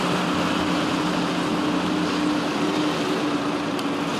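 Motor vehicles running on a road: a steady, even engine drone over road noise.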